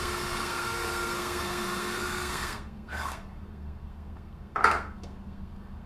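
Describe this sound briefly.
Cordless drill running at a steady speed as it bores into the top of a table leg.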